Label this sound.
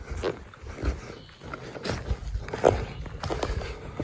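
footsteps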